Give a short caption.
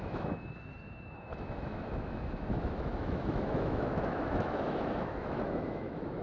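Airflow buffeting the microphone of a head-mounted camera under a paraglider in flight.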